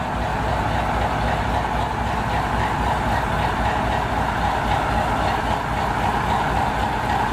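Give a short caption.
VR Class Dv16 diesel locomotive's engine idling steadily, with a fast low beat.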